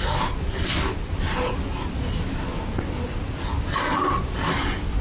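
Hands pressing and rubbing glitter into a disc of slime on a wooden table: a series of soft, faint swishing strokes, the strongest about four seconds in.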